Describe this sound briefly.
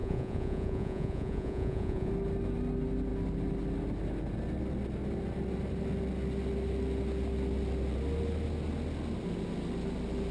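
Onboard sound of the CN-Cobra RS4 race car at racing speed: the engine runs hard under load, mixed with heavy wind rush over the open cockpit.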